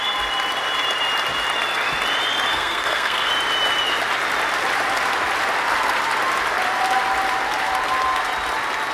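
Large arena crowd applauding and cheering, with a few long, high, steady tones over it in the first few seconds.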